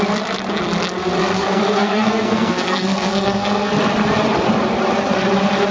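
A racing engine running at a steady pitch, loud and continuous.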